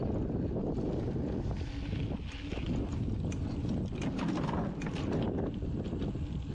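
Wind buffeting the microphone of a camera mounted on a Giant Trance mountain bike as it rolls fast down a dirt trail, with tyre noise and the bike's rattling clicks. A run of clattering comes about halfway through as the tyres cross wooden planks.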